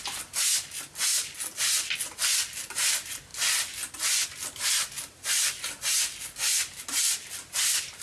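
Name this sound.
spray bottle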